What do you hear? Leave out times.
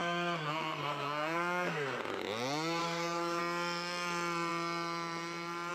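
RC racing boat's engine running at high revs with a steady high-pitched buzz.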